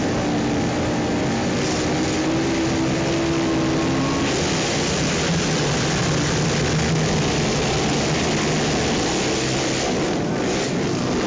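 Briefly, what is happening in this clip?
A pack of racing quad ATVs revving hard together, the engine pitch climbing.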